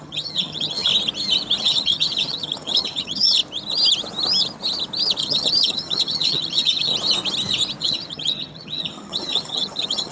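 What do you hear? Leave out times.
Newly hatched chicks peeping nonstop, many short high chirps overlapping in a dense chorus.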